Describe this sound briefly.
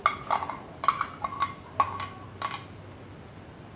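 Steel spoon clinking and scraping against the bowl and pan as sweet corn kernels are tipped into a pan of hot water.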